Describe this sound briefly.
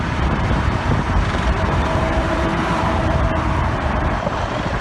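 Wind buffeting a phone's microphone held outside a car moving at highway speed, over tyre and road noise.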